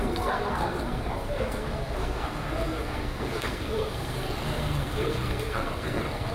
義成黃昏市場, Taiping Dist., Taichung City - dusk market
in the dusk market, Traffic sound, vendors peddling, Binaural recordings, Sony PCM D100+ Soundman OKM II